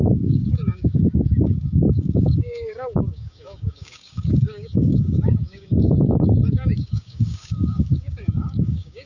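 People talking in conversation.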